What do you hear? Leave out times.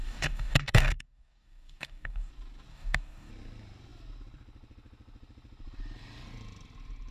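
Suzuki DR-Z400 dual-sport motorcycle's single-cylinder engine running as it rides a dirt trail, its pitch rising and falling with the throttle, under wind hiss.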